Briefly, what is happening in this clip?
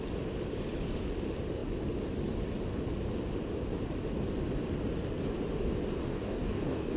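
Steady wash of surf breaking over and around rocks, with wind on the microphone.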